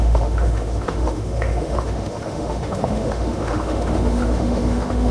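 Thick coconut-milk fish curry coming to the boil in an aluminium pot, with many small irregular bubbles popping, over a steady low hum.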